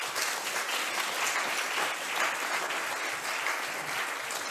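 Audience applauding, breaking out suddenly and holding steady.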